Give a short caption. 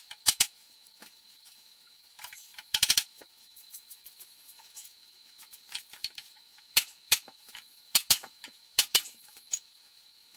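A mallet striking a wood block to knock apart a loose dowelled chair joint.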